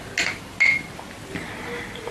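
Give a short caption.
Metal spoon clinking against the jar as it scoops out coconut oil.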